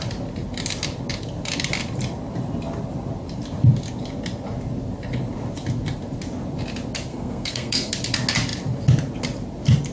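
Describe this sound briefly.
Irregular light clicks and ticks of hard plastic parts on a transforming-robot figure being handled, folded and fitted into place, with a few duller knocks scattered through.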